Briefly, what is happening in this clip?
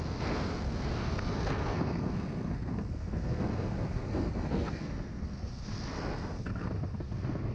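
Wind buffeting the microphone of a camera moving fast downhill, mixed with the hiss and scrape of edges sliding on snow through the turns.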